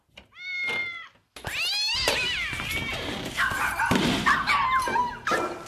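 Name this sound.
cat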